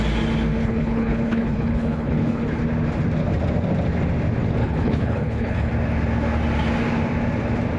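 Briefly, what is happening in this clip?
Intercity bus driving along a highway, heard from inside the front of the cabin: a steady engine and road-noise drone.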